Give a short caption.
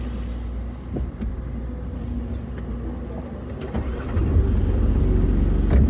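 Dump truck engine running as the truck drives along a sandy dirt track, heard from the truck itself.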